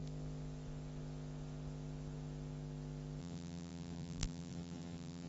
Sound effects > Objects / House appliances
Electromagnetic Field Recording of Polytone Mini-Brute Guitar Amplifier
Electromagnetic field recording of a Polytone Mini-Brute Guitar amplifier. You can clearly hear the switch turning it on at the beginning. Electromagnetic Field Capture: Electrovision Telephone Pickup Coil AR71814 Audio Recorder: Zoom H1essential
field, coil, magnetic, guitar, amplifier, field-recording, electrical, noise